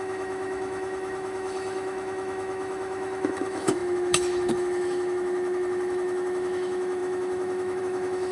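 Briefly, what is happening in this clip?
Small pitching machine's motor humming steadily.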